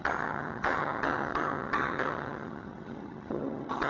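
Table tennis balls cracking off rubber bats and bouncing on the table in a multiball drill, as balls are fed from a box and returned. The knocks come two to three a second, with a short lull about two and a half seconds in.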